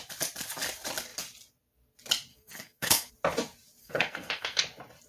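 Tarot cards being handled: a quick run of rapid card clicks for about two seconds, then a few separate snaps and taps as single cards are handled.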